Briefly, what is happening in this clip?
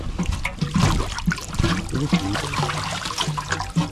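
Shallow water sloshing and splashing unevenly, with sudden splashes of wading and hands groping through weedy water.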